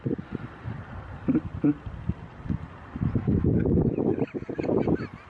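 Soil and leafy tops rustling and crackling as parsnips are pulled up by hand, busiest in the second half, with a short laugh from the gardener near the end.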